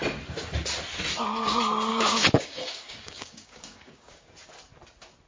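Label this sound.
footsteps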